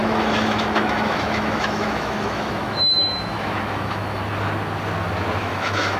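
Articulated electric tram passing close by: a steady rumble of wheels on the rails with a low hum, and a brief high-pitched squeal about two and a half seconds in.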